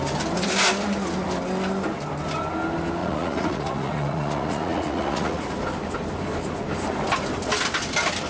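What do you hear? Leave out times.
Subaru Impreza rally car's flat-four engine at full stage pace, heard from inside the cabin: revs climb and drop in steps as the driver changes up and down through the gears.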